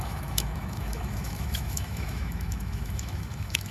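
Pruning snips clipping through small roots: a few faint, short snips over a steady low rumble.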